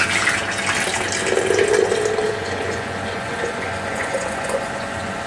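Hot hibiscus tea being poured from a saucepan through a small plastic tea strainer into a glass carafe: a faint, steady splash and trickle of liquid.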